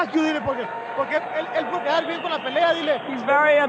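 Speech in Spanish: talking in a post-fight ringside interview, over a steady background of arena noise.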